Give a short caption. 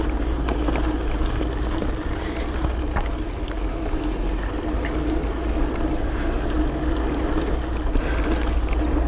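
Specialized Camber Comp 650b mountain bike riding over a dirt and rock trail: tyres rolling with a steady hum and low rumble.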